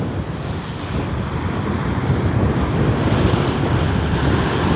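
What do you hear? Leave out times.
Lake waves breaking and washing over a rocky shore in surging rushes, with strong wind rumbling on the microphone.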